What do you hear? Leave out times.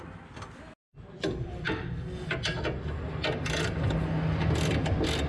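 Irregular clicks and metallic clinks of a ratchet wrench and bolts as a steel belt keeper bracket is bolted onto a mower.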